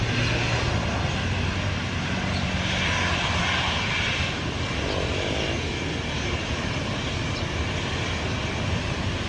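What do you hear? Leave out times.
Boeing 737 jet engines running at taxi power as the airliner turns and lines up on the runway.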